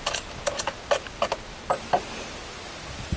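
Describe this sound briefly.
A paper bag of dry concrete mix being emptied into a wooden board form.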